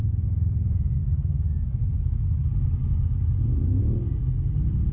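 Polaris 800 side-by-side's twin-cylinder engine idling with a steady low rumble.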